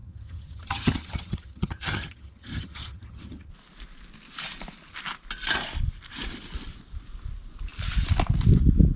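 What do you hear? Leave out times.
A long-handled shovel scraping into dry, stony soil and throwing it into a metal wheelbarrow, in irregular strokes with a crunch and rattle each time.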